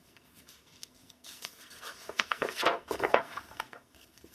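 Paper rustling and brushing as a page of a picture book is turned and the book is handled, loudest about two and a half seconds in.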